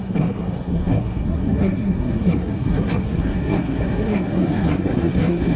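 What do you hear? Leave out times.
GWR Grange-class steam locomotive 6880 Betton Grange.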